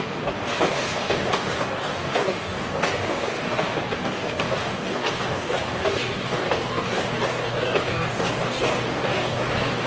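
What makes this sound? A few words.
train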